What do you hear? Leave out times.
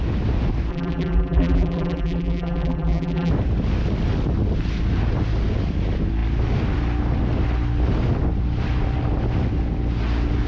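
A small motorboat under way: wind buffets the microphone hard and water rushes and splashes past the hull.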